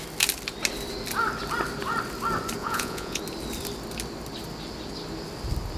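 A bird calls four times in quick succession, about one and a half to three seconds in. Around the calls come scattered light clicks and crumbles of coarse, gritty potting mix and roots being worked apart by hand.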